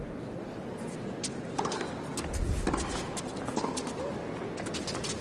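Tennis serve and rally on a hard court: sharp racket strikes on the ball about once a second, with ball bounces and the players' footsteps in between.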